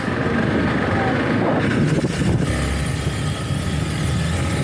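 Motorcycle engine running at low road speed, with street traffic around it; a little louder about two seconds in.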